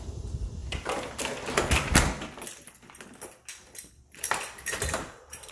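A string of knocks, clicks and rustles from someone moving indoors while carrying and handling the filming phone, with the loudest knock about two seconds in.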